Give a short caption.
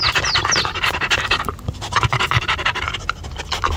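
Dog panting rapidly while it gnaws on food held in a hand, with many sharp chewing clicks.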